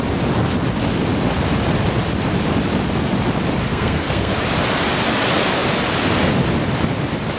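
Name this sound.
wind and rain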